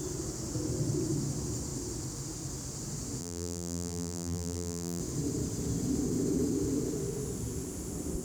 Soundscapes > Urban
Airplane and Machine-like Bug
Soundscape of my apartment near the airport--includes a plane and a machine-like whirring bug that I think might be a cicada, but not sure.